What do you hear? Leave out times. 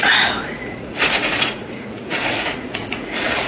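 A stainless steel pineapple corer being twisted down into a pineapple.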